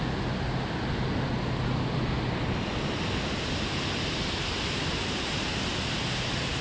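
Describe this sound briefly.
Waterfall and creek water rushing as a steady, even noise.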